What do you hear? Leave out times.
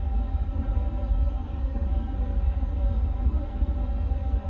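Steady airliner cockpit background noise: a low rumble under a constant hum of several steady tones, typical of the air-conditioning and equipment cooling fans running in a parked aircraft.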